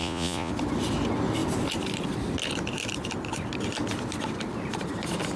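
Small plastic and metal parts of a mini cordless chainsaw clicking and knocking as they are handled and fitted together. Scattered short clicks over a steady rustling background, with a brief louder scrape near the end.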